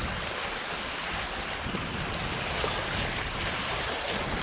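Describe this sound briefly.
Steady wind buffeting the microphone over the wash of the sea.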